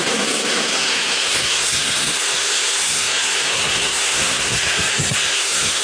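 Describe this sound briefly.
Steam hissing loudly from the front end of the Princess Coronation class steam locomotive 46233 Duchess of Sutherland.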